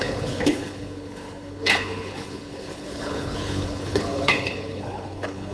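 A metal spoon stirring and knocking against an aluminium cooking pot of chicken frying in oil, with several sharp clinks, the loudest about one and a half seconds in, over a steady low hum.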